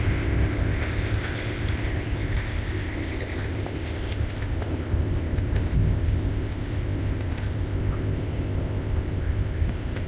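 Steady low rumble of street traffic, with wind buffeting the microphone.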